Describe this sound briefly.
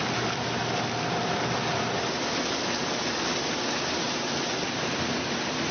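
Case IH Axial-Flow 6088 combine harvester running while harvesting maize: a loud, steady rush of engine, threshing machinery and dry stalks being pulled through the corn header. The sound shifts abruptly several times.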